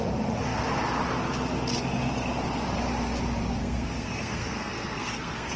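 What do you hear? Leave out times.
Road traffic noise.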